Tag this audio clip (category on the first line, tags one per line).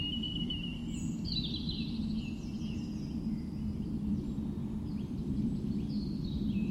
Soundscapes > Nature
soundscape
artistic-intervention
Dendrophone
nature
modified-soundscape
sound-installation